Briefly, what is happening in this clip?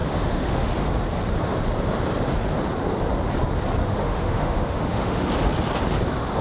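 Wind rushing over the microphone of a camera mounted outside a moving car, mixed with steady road and tyre noise from driving on broken asphalt.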